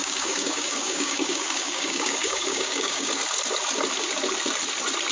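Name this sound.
rain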